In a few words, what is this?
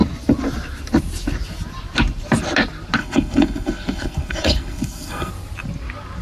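gas strut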